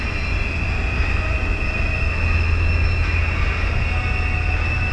Spreepark, Plänterwald, Berlin, Germany - winds, turning wheel
high fence, standing still, strong winds through tree crowns and colossus red wheel
Sonopoetic paths Berlin